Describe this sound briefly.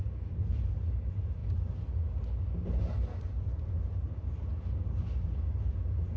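Steady low rumble of an ICF passenger coach running along the track, heard from inside an air-conditioned coach, with a few faint knocks and rattles.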